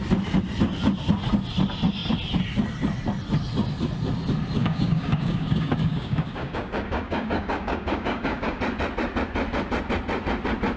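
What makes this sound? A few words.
model steam locomotive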